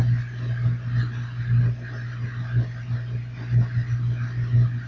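A pen scratching and tapping on sketchbook paper in short, irregular strokes, over a steady low hum.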